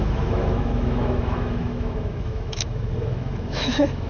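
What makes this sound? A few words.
motorcycle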